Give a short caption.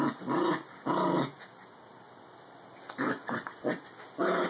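Two small dogs growling in short, gruff bursts during rough play over a toy.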